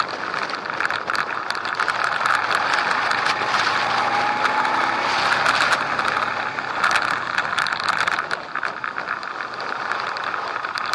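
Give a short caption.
Onboard sound of a motorcycle riding a race circuit: wind rushing over the microphone, with the bike's engine underneath rising and falling in pitch as it speeds up and slows for the corners.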